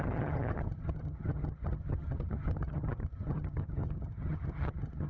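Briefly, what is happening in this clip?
Wind buffeting the microphone on the open deck of a sailing yacht under way: a steady low rumble with rapid fluttering.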